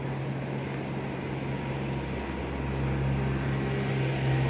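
A steady low mechanical drone, like a motor or engine running continuously, over an even background hiss, growing slightly louder after about three seconds.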